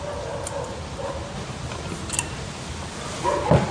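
Small metallic clicks of valve stem seal pliers working on an engine's open cylinder head as a new valve stem seal is pressed into place, then two sharp metal knocks near the end. A faint, broken whine sounds in the background.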